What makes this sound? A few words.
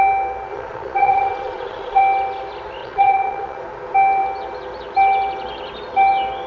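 level crossing bell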